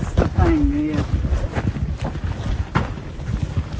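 Footsteps and trekking-pole taps on a dirt hiking trail: a few faint, irregular clicks and crunches.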